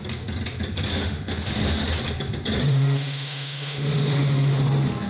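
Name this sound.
dark ride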